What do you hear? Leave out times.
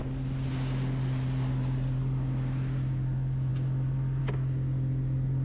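Boat engine running with a loud, steady low hum, mixed with wind and sea noise.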